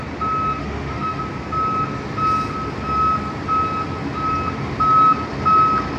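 Reversing alarm of a flatbed tow truck backing up: an evenly repeating single-pitch beep, a bit under two a second, over the low running of the truck's engine.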